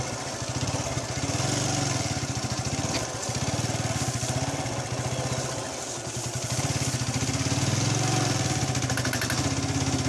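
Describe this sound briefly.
Motorcycle engine running while the bike is ridden over a rough, muddy dirt road. The engine note rises and falls with the throttle under a steady rush of wind and road noise.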